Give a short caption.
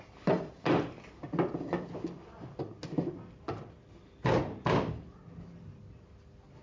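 Hardwood boards knocking and clacking against one another and the workbench as the panels of a small mortise-and-tenon shelf cabinet are handled and fitted together. A run of sharp wooden knocks.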